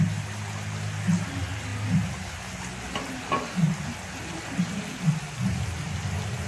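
Thick beef asado sauce simmering in a large aluminium pot, bubbling with irregular low plops over a steady hiss, and a couple of sharp clicks in the middle.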